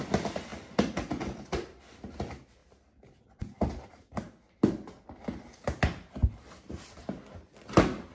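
Cardboard shipping box being opened by hand: packing tape scraped and torn and the flaps pulled, a run of irregular scratchy crackles and sharp clicks, loudest about eight seconds in.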